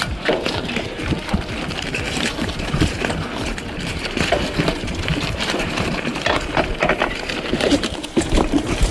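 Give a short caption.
A 29-inch mountain bike riding along a dirt trail.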